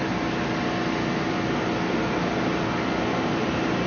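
Steady, even background noise with a faint constant hum underneath and no distinct events.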